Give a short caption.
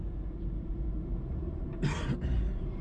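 Electric forklift truck running and reversing, a steady low rumble of its drive and hydraulics.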